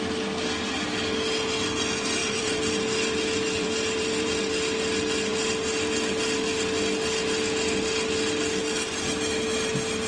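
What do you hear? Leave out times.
Santoker R6 gas-fired drum coffee roaster running mid-roast. It gives a steady mechanical hum with a constant pitch, from the drum motor and exhaust fan with beans tumbling in the drum. The roast is still before first crack, with no cracks heard.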